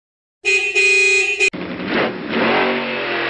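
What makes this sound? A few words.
car horn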